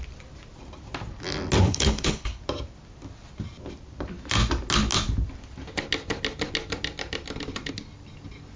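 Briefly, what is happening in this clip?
Hand-work noises from wrapping leather around a wooden axe handle: sharp knocks and scraping taps in small clusters.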